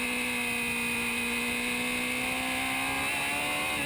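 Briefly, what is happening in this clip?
Engine of a historic Grand Prix open-wheel race car at racing speed, heard from on board.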